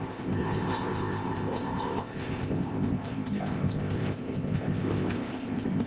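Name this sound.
freight train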